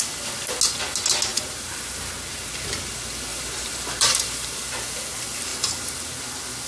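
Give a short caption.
Dough balls frying in hot oil in an aluminium pot.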